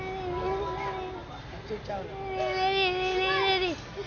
Park St, Park Street area, Kolkata, West Bengal, Inde - Park Street Calcutta
Calcutta - Park Street
Instantané sonore de la rue.
West Bengal, India